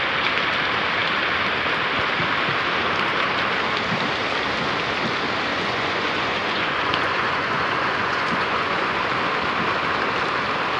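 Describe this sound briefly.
Torrential rain pouring steadily onto wet ground and fallen leaves, a dense, even hiss of drops.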